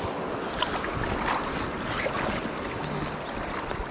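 Steady rush of a swift, high-running creek, with wind on the microphone and a few short splashes from about a second in as a rainbow trout is released from the hand into the water.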